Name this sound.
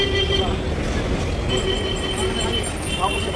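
traffic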